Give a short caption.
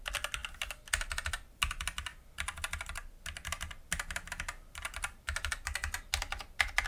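Typing on a Havit KB487L mechanical keyboard with Jixian red linear switches: a fast, steady patter of keystrokes.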